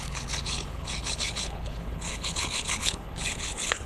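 A flat steel blade scraping back and forth on a truck's steering tie-rod end in quick repeated strokes. A steady low hum runs underneath, and there are two short clicks at the very start.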